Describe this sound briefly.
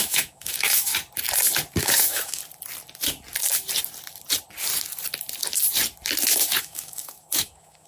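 Glossy slime being stretched, folded and pressed by hand, giving rapid wet crackling and popping as air pockets in it burst.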